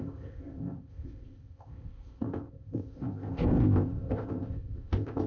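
Irregular knocks and clunks, about ten in all. The loudest is a heavier thump about three and a half seconds in.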